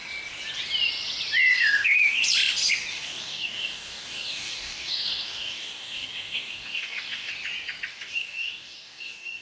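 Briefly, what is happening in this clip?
Birdsong.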